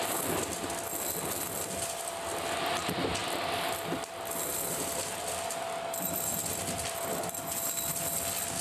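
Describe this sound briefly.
Vacuum cleaner running with a steady whine, its wand sucking up small bits of debris from carpet, which rattle and click up the tube.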